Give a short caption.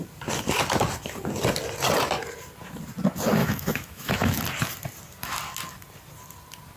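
Irregular scraping, crinkling and sharp clicks of hands pulling apart parts of a hybrid car battery pack.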